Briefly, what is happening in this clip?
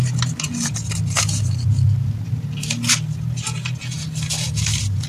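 Origami paper being folded and creased by hand: a scatter of short crackles and rustles as the sheet is handled and pressed flat, over a low steady hum.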